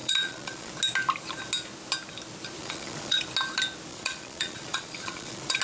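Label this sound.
spoon stirring glass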